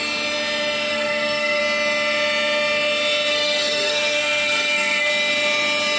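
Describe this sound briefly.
Kaeser DBS 220 L industrial blower package running steadily: a continuous machine whine of several fixed tones over a rush of air noise.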